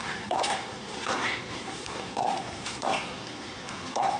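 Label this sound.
pickleball paddle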